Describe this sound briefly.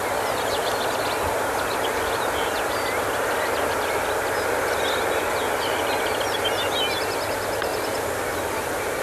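Outdoor ambience: a steady background hiss with birds calling, including chirps and bursts of rapid trilling, and a few sharp clicks.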